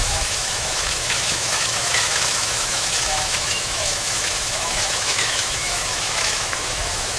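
A fully burning transformer station crackling and hissing steadily as a fire hose's water jet plays onto the flames.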